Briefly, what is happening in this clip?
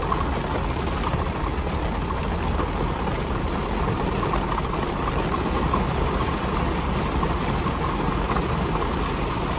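Heavy rain pouring down on a car, heard from inside the cabin as a steady, even hiss.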